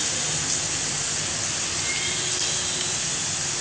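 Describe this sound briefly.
Hot oil sizzling steadily in a small pan, with mustard and cumin seeds frying in it for a tempering.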